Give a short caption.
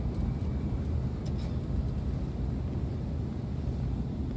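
Inside the cabin of an Embraer EMB145 regional jet at takeoff, its two rear-mounted Rolls-Royce AE 3007 turbofans at high power make a steady low noise as the jet leaves the runway and climbs.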